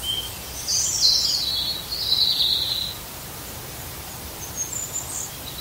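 A small songbird singing faintly: a short, high, warbling phrase about a second in, then a few brief high notes near the end.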